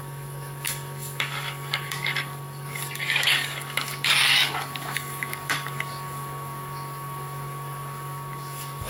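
Handling noise of USB connectors and a USB load resistor board being plugged into a USB voltage/current meter: a few sharp plastic clicks and a longer rubbing scrape about three to four seconds in, over a steady low hum.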